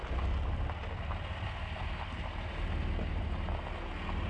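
Vehicle driving along a gravel road: steady low engine and road rumble with tyres crunching over gravel and small stones ticking, plus wind noise on the microphone.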